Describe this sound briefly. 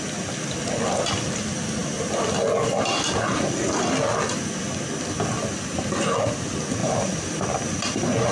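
Onions frying in hot oil in a metal pot, stirred with a metal ladle that scrapes and clinks against the pot now and then.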